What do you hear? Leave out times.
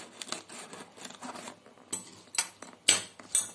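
Scissors cutting through the packing tape on a cardboard shipping box: irregular sharp snips and scrapes of the blades on tape and cardboard.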